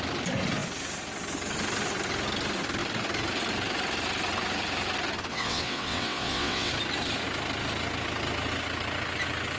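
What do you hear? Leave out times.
Tractor diesel engine running while working a front-end loader bucket.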